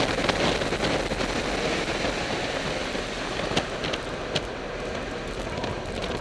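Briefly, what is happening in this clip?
BMW car's engine heard from inside the cabin, running hard at speed with wind and tyre noise.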